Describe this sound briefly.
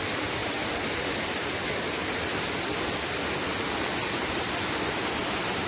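Steady rushing of water falling from a small waterfall beside the trail, an even, unbroken roar.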